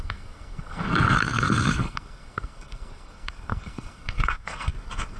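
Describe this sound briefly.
Semi-trailer rolling at road speed on a wheel whose bearing has failed and is smoking: scraping and irregular knocks over a steady high whine.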